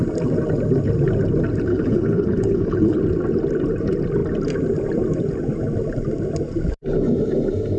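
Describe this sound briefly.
Steady, muffled underwater rumble and gurgle of water and scuba exhaust bubbles, heard from underwater.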